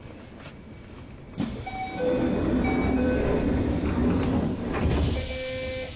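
Keisei 3000-series commuter train's sliding passenger doors working at a station stop, heard from inside the car. A repeated chime sounds while the doors move, and there is a loud thud about four and a half seconds in and another near the end.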